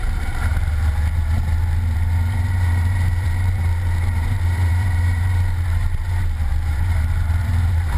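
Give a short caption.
Honda Varadero motorcycle's V-twin engine running steadily at speed on a dirt track, with wind rushing over the camera.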